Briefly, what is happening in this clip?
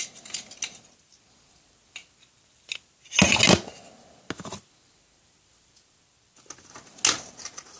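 Plastic surprise eggs and small plastic toys being handled and pulled open: irregular sharp clicks and rattles of hard plastic, in short bursts with quiet gaps between.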